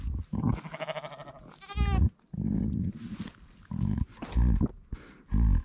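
A ewe bleating over her newborn lamb as she licks it: a couple of short calls in the first half, then two loud low puffs about a second apart near the end.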